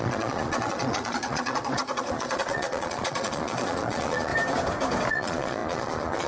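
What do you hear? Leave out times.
15-inch-gauge steam locomotive passing close below, its exhaust and running gear making a dense, steady clatter.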